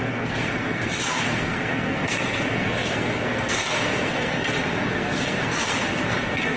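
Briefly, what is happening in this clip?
Hand demolition of a house's roof.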